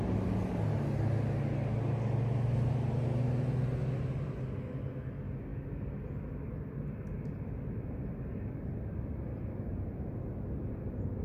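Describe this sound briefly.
A motor vehicle's engine runs with a steady hum.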